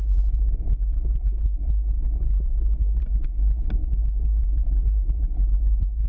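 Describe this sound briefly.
Wind buffeting and ground rumble on a handlebar-mounted action camera as a cyclocross bike is ridden over a rough dirt course.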